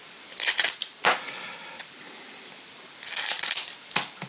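Scissors cutting the foil wrapper of a trading-card booster pack, with the foil crinkling and tearing. There are a couple of short sharp snips in the first second or so, a longer run of crinkling and tearing about three and a half seconds in, and one last short click.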